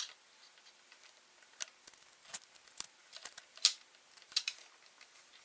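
Scattered light clicks and ticks of metal tweezers and fingers handling a CCFL backlight lamp holder wrapped in aluminium foil, as small foam pieces are pushed in beside the lamp. The sharpest click comes about three and a half seconds in.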